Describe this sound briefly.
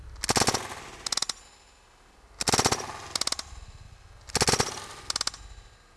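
RAP4 T68 magazine-fed paintball rifle, running on a compressed-air tank, firing strings of quick shots with short pauses between them; a really quiet gun.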